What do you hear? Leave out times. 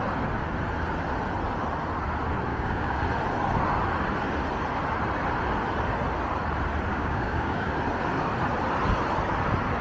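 Steady road traffic: cars driving past on a multi-lane avenue.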